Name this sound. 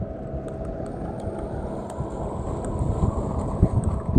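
wind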